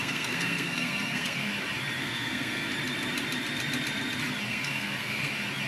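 Anycubic Kossel delta 3D printer printing, its stepper motors whining in steady tones that shift in pitch every second or so as the moves change.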